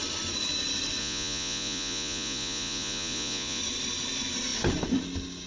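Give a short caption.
Handheld power drill boring a hole through a composite plastic decking board, after a few light knocks.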